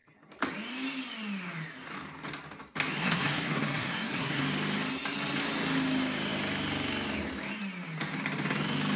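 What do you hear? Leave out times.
Small electric food processor running, shredding carrots as they are pushed down the feed tube.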